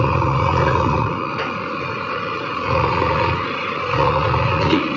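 Diesel engines of a JCB 3DX backhoe loader and a Sonalika DI 42 tractor running, their deep note swelling and dropping back a few times as the engines take load.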